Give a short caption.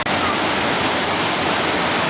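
Waterfall pouring over boulders into a plunge pool: a steady, even rush of falling and splashing water.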